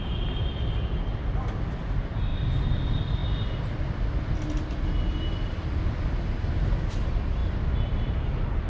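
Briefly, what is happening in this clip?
Outdoor traffic noise: a steady low rumble.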